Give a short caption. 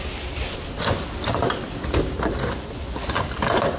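Door knob and latch of a glass-paned exterior door rattling and clicking as it is unlatched and swung open, a handful of short knocks and clicks.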